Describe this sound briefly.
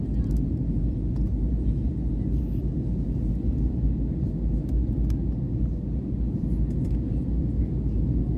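Steady low rumble of an Airbus A320's cabin in flight on descent, from jet engine and airflow noise, with a faint steady hum.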